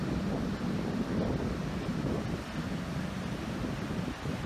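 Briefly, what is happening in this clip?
Ocean surf breaking and washing up the beach, mixed with wind buffeting the microphone as a steady, uneven rumble.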